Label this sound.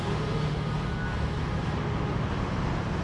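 traffic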